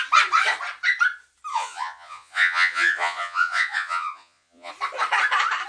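Children laughing and giggling excitedly, in three bursts with short gaps between them.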